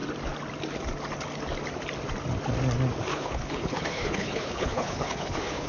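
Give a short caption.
Steady wash of river water flowing and lapping against a rocky bank, with scattered faint clicks.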